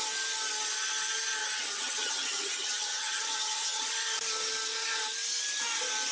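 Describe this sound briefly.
A power tool running steadily against wood, its pitch wavering slightly under load.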